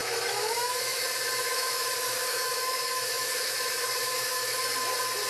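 KitchenAid stand mixer running, its flat beater turning through cupcake batter in the steel bowl. About half a second in, the motor's whine glides up in pitch and then holds. It cuts off suddenly near the end as the mixer is switched off.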